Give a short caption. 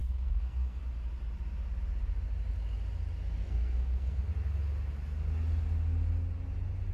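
Hino truck's diesel engine heard from inside the cab while driving: a steady low rumble whose pitch rises and falls a few times as the truck pulls away and gathers speed.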